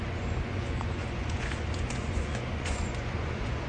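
Steady low background hum, with a few faint light clicks about halfway through.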